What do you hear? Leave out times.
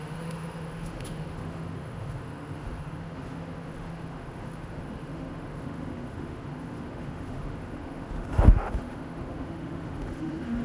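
Steady low hum of brewery machinery in a tank hall.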